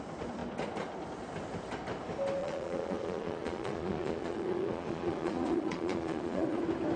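Electric train running on jointed track, its wheels clacking irregularly over the rail joints, with a steady whine coming in about halfway through.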